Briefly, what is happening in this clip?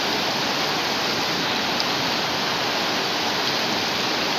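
Steady rush of a fast, swollen river pouring over and around boulders, the water rising in spate.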